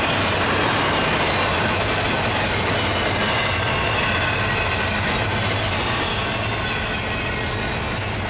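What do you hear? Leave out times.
Freight train cars rolling past on the rails: a steady rumble and clatter of wheels with faint squealing tones from the wheels.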